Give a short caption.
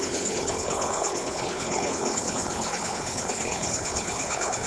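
Tractor-driven crop thresher, belt-driven from the tractor's shaft, running steadily with a continuous mechanical drone and hum.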